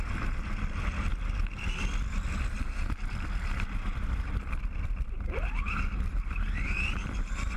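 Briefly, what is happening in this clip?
RC car heard from a camera mounted on it: the motor whines up and down in pitch with the throttle, with several quick rising sweeps, over a heavy rumble of tyres and vibration on the pavement.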